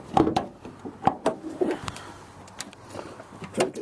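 Toyota Sienna hood being released and raised: a string of separate sharp clicks and knocks from the hood latch and hood, mixed with camera handling.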